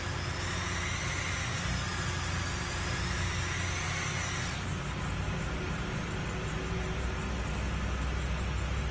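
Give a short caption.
Steady low motor drone of an electric drill rig clamped over a cylinder of a stripped engine block, running without pause.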